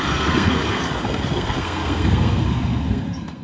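Steady motor-vehicle rumble that fades away near the end and then cuts off abruptly.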